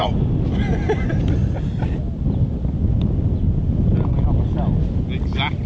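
Wind buffeting the microphone, a steady low rumble, with faint, indistinct voices.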